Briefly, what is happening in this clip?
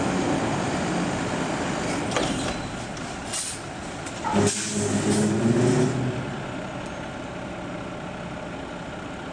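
Mack LEU garbage truck with a McNeilus Contender front-loader body running its diesel engine.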